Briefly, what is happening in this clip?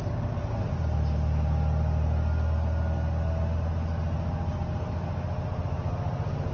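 Volvo B9TL double-decker bus's six-cylinder diesel engine heard from inside the cabin, pulling with a deep, steady drone and a fainter whine that rises and falls.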